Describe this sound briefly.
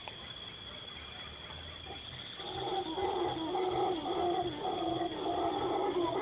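Insects trill steadily at a high pitch under a low, rapidly pulsing animal call that comes in two long bouts.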